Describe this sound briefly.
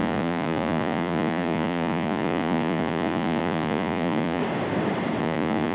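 Manavgat waterfall: river water rushing over a wide, low ledge and churning through white-water rapids, a loud, steady rush.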